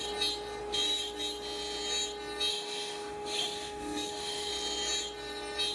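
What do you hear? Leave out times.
CNC router's water-cooled spindle running with a steady high whine while its bit cuts a mahogany inlay plug in repeated passes.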